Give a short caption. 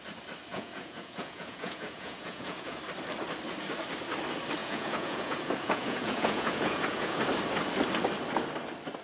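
Beyer, Peacock 2-4-0 tank locomotive Isle of Man Railway No. 4 'Loch' working a short train past at low speed: regular exhaust beats over a hiss of steam from the cylinders, with the wheels clicking on the rails. The sound grows steadily louder as it approaches.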